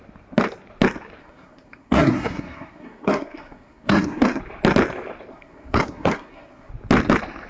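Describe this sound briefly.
Aerial fireworks going off in quick succession.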